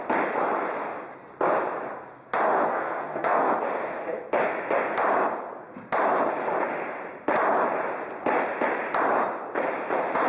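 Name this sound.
pistol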